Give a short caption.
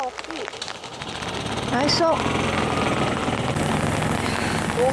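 Rain falling steadily: a dense, continuous patter of drops close to the microphone.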